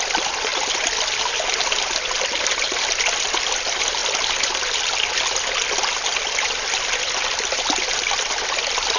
Lithuania, little stramlet at Artmaniskis mound
surely, this newly discovered ancient Artmaniskis mound becomes my favourite place. it is unreachable by cars, so for this reason it is somekind "in wilderness"
Utenos rajono savivaldybė, Utenos apskritis, Lietuva, 25 February 2020